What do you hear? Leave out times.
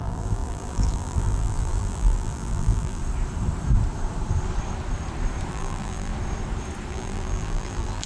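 Insects chirping in a steady, even high pulse, with wind buffeting the microphone in low gusts.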